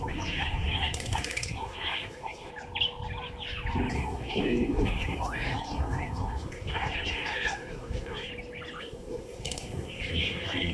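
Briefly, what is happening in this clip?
A chorus of many birds chirping and calling over one another, with a steady faint hum underneath.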